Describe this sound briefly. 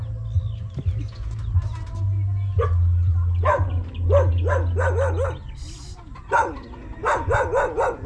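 Dog barking in several quick runs of short barks and yaps, over a low rumble that comes and goes.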